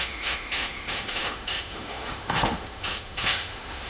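Aerosol spray-paint can hissing in about nine short, quick bursts, with a single knock about two and a half seconds in.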